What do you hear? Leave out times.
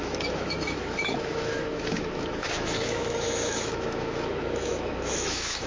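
Off-road 4x4 engine running at low speed, heard from inside the cabin as a steady drone, with a few short knocks and scrapes as the vehicle crawls over rough ground.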